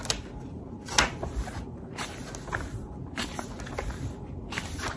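Handling noise from a paper planner calendar being leafed through: soft rustling with a few sharp taps and clicks, the sharpest about a second in.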